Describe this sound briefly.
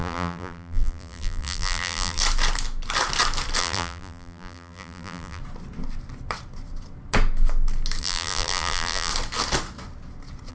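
Retail box and foil packs of Upper Deck Extended hockey cards being torn open by hand.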